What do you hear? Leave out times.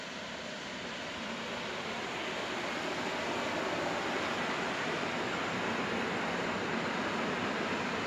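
Koleje Śląskie EN57KM electric multiple unit passing through the station.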